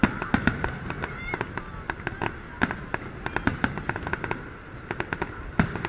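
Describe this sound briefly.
Aerial fireworks display: shells bursting in a rapid run of bangs and crackles, with crowd voices underneath.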